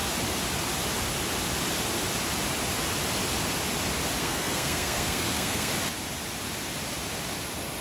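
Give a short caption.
Flash-flood water roaring and rushing over rock, a loud steady rushing roar.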